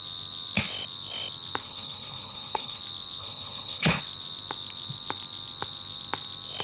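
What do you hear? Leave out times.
A car engine running as the car drives up.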